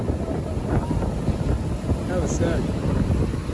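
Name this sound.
wind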